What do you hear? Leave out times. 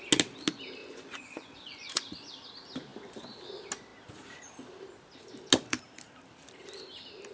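Wire cutters snipping through a skinned muskrat's feet, heard as scattered sharp clicks and clacks of tools and carcass against a metal sink top.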